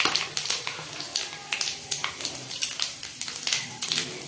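Panch phoron seeds crackling and popping in hot oil in a kadhai, an irregular run of sharp little pops, several a second.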